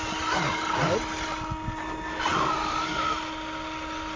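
Brushless electric RC cars driving on sand, their motors whining in sweeps that rise and fall in pitch as they speed up and slow down, twice: about half a second in and again about two and a half seconds in. A steady tone runs underneath.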